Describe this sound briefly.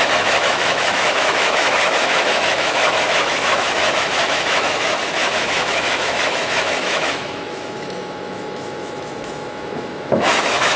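Coarse-grit sandpaper on a hand sanding block rasping over cured body filler on a car door, shaping the putty patch.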